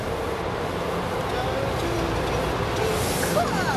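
Automatic car wash running, heard from inside the car's cabin: a steady noise from the spinning brushes and spraying water on the car, with a brief hiss of spray a little after three seconds.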